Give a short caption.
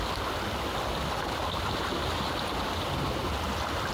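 Sea surf washing against the rocks below a cliff: a steady rushing wash of water that swells and eases slowly, with occasional low rumbles.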